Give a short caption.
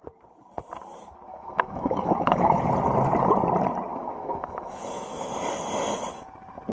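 Scuba regulator breathing underwater: a short hiss with each inhalation.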